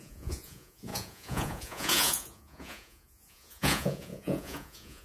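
A few scattered knocks and rustles from things being handled, with the sharpest knock about two seconds in and another near four seconds.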